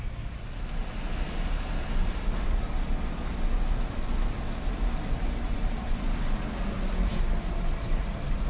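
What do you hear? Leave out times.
Moving bus heard from inside the cabin: a steady, loud low rumble of engine and road noise.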